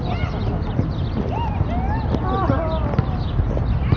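Outdoor ambience with birds chirping in many short rising-and-falling calls over a steady low rumble, with a few light knocks.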